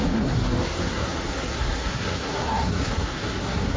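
Strong hurricane wind blowing in gusts, buffeting the phone's microphone. A couple of faint, short, high squeaks sound in the middle.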